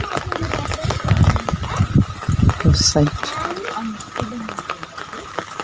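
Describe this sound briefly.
Indistinct background voices with irregular low thumps and rumbles from a handheld phone being carried on foot, plus a faint steady high hum.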